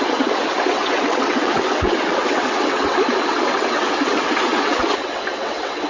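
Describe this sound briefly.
A shallow, rocky stream running over stones: a steady rush of water, with a few soft low thumps.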